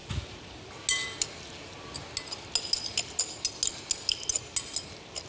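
Light glassy clinks against a glass mixing bowl as a salad is tossed in its olive oil and lemon dressing. One sharp clink comes about a second in; from about halfway the clinks come irregularly, several a second.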